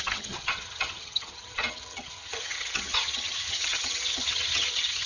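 Chopped onions frying in oil in a black non-stick pan, with a spatula clicking and scraping against the pan as they are stirred. The knocks are thickest in the first half, and a steady sizzle fills the second half.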